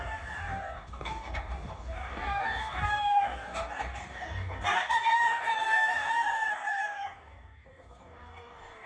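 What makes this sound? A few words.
rooster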